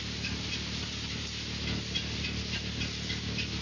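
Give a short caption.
Acorn shelling machine running steadily: a motor hum under a constant dry rattle of acorns and shell pieces pouring through the machine and out of its chute.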